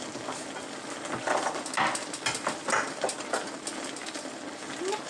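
Tilapia with tomatoes and onions simmering in broth in a frying pan: a steady bubbling hiss with scattered sharp pops, bunched between about one and a half and three and a half seconds in.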